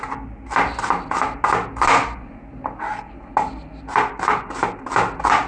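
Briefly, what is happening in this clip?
A chef's knife slicing an onion on a plastic cutting board.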